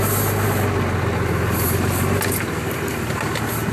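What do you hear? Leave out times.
A car driving slowly along a rutted dirt track: steady engine and road noise with scattered knocks and rattles from the bumps.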